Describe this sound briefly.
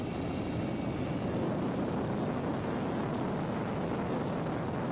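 Helicopter engine and rotor noise heard from aboard.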